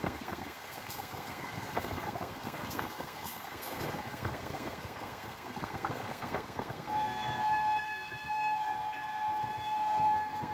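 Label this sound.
train horn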